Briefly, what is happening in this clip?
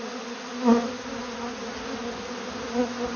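A mass of honeybees buzzing as they crowd over an open feeder, a steady hum on one held pitch with its overtones. Now and then a single bee passing close gives a brief louder buzz, several times over.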